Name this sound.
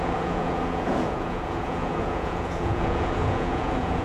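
machinery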